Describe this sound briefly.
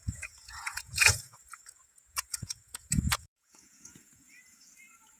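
Several dogs eating pieces of cooked duck egg off leaves on the ground.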